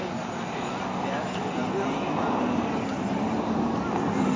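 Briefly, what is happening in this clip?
Turbine engine of an Unlimited hydroplane running at racing speed, a steady jet-like rush over a low hum, growing louder as the boat draws nearer.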